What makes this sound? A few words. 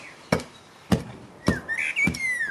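soil compaction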